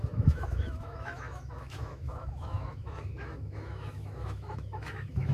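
Backyard chickens clucking quietly, with a single knock about half a second in.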